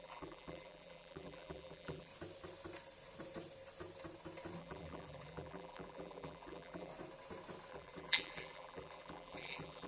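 Thick semolina dhokla batter being poured and spooned into a metal cooker pot: soft wet pattering and stirring sounds, with one sharp clink of the spoon on the pot about seven and a half seconds in.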